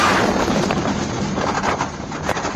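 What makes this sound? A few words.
roller coaster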